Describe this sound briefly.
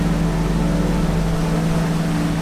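Twin Yamaha 250 outboard motors running steadily at cruising speed, a constant low engine drone with the rushing wash of the wake behind the boat.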